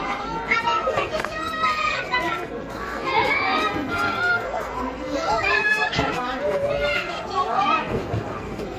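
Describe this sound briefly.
A crowd of children shouting and calling out at once, many high voices overlapping with no clear words, like children playing together.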